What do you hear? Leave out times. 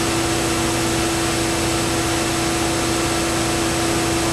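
Steady hiss with a constant electrical hum and a few faint steady tones, unchanging throughout: an empty audio track that carries only noise, with no game sound.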